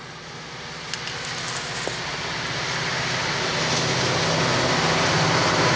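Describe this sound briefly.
Three GMD SD40-2 diesel-electric locomotives, each with a 16-cylinder two-stroke EMD 645 engine, approach and pass with a steady low engine drone.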